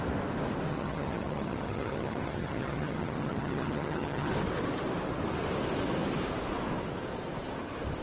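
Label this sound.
ocean waves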